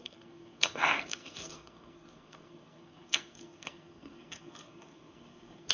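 Close-up eating sounds of chicken wings in spicy sauce: chewing, with a few sharp wet smacks and clicks. The loudest come about half a second in, about three seconds in, and near the end.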